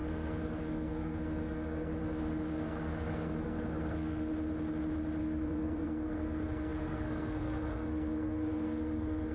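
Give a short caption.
Ultralight gyroplane's engine running steadily in flight. It is a constant loud drone with one strong steady tone that holds at the same pitch throughout.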